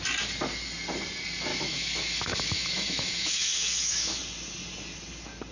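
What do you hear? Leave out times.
Stainless-steel train toilet flushing.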